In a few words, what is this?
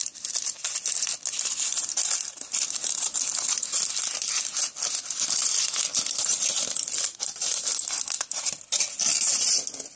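foil wrapper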